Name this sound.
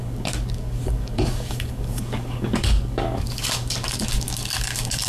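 foil wrapper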